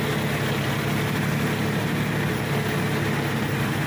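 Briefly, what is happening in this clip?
Sonalika DI 50 RX tractor's diesel engine running steadily as the tractor drives through a wet paddy field, heard close up from the driver's seat.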